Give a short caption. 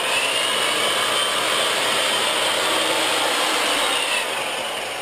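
Milwaukee 5540 corded sander/polisher with a foam power pad and sandpaper disc sanding a fiberglassed surfboard: a motor whine that wavers in pitch as the pad is pressed and moved over the board.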